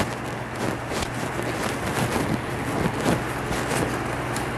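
Industrial upholstery sewing machine's gears and hook mechanism turned slowly by hand at the handwheel, with irregular soft clicks and the rustle of a rag wiping old grease off the moving parts.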